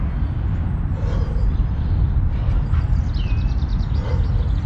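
Birds chirping over a steady low rumble of outdoor noise, with a quick run of short chirps and a falling whistle about three and a half seconds in.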